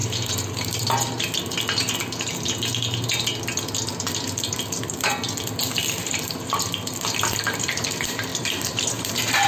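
Sliced almonds, cashews and dried coconut frying in hot oil in a steel pan for a tadka: a steady sizzle with scattered crackles and a few sharper ticks.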